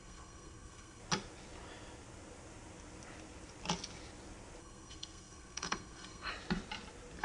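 Fillet knife cutting the rib cage away from a walleye fillet on a wooden cutting board: a few scattered light clicks and taps, with a louder one near the end.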